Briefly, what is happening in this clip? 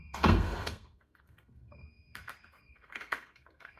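Cordless driver running in three short bursts, backing the screws out of a ceiling smoke detector base, with small clicks of handling in between. A high steady beep sounds on and off several times, typical of a fire alarm panel's trouble sounder after a device has been removed from the circuit.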